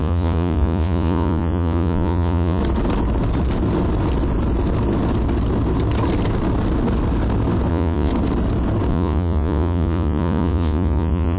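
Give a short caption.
Steady engine and road noise heard inside a moving Volkswagen Passat's cabin: a constant low rumble with a fainter hiss above it.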